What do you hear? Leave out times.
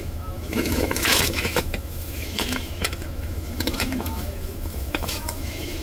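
Fingertip rubbing and pressing an adhesive vinyl stencil down onto an amber glass bottle: scattered crinkles and sharp clicks.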